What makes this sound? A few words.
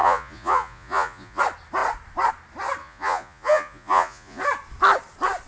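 dog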